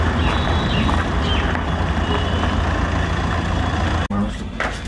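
A motor vehicle's engine running steadily with a low rumble, with a brief drop-out a little after four seconds in.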